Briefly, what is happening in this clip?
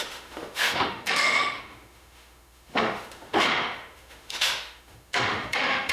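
Irregular knocks and clatter of a pine board fitted with a steel bar and carriage bolts as it is handled and fitted against the table saw's rear edge, in clusters of sharp hits with short pauses between.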